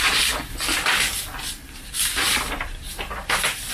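Sheets of printer paper rustling and shuffling as they are leafed through and lifted, faint, in soft irregular strokes.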